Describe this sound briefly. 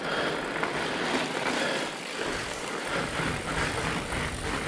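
Fat bike being ridden on a winter trail: a steady rushing noise of tyres and moving air, with scattered knocks and rattles, swelling louder a few times.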